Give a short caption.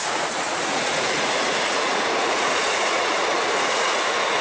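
Steam-hauled passenger train running through at speed, the carriages' wheels loud and steady on the rails.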